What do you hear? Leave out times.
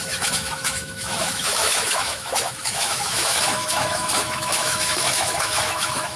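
Singing bowls ringing with steady held tones.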